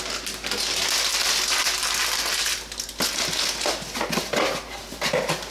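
Packaging crinkling as it is handled for about three seconds, then a few light clicks and knocks as things are moved on the counter.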